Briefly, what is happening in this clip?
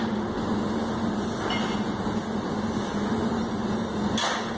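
Metal clanks and knocks from a loaded trolley and trays being worked into the stainless-steel chamber of a high-speed steam sterilizer, over a steady machinery hum. The knocks are scattered.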